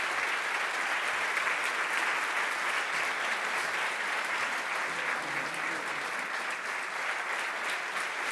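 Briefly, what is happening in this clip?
Audience applauding: a long, steady round of clapping from a crowd.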